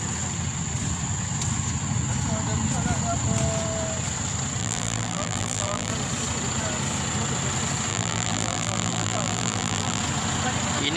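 Diesel engine of a heavily loaded lorry running steadily at low revs as it crawls through soft, rutted sandy ground.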